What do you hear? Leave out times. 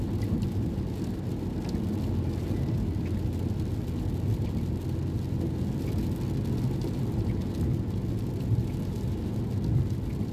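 Steady low rumble of a car driving on a rain-soaked freeway, heard from inside the cabin: tyres on wet pavement and rain on the car.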